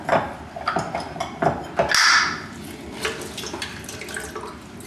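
Lime juiced with a hand-held citrus squeezer over a blender jar: scattered light clicks and knocks of kitchen handling, with one louder clatter about two seconds in.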